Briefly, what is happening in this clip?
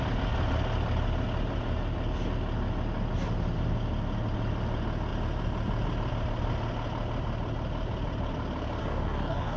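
Kenworth T800 semi tractor's diesel engine running at low speed while it backs a 53-foot trailer into a loading dock.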